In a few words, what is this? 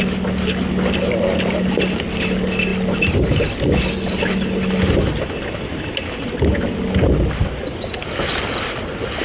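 boat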